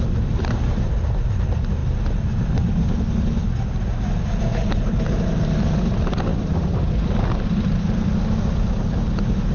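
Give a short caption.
Go-kart engine running at racing speed, heard as a steady low rumble with wind rushing over the kart-mounted camera's microphone.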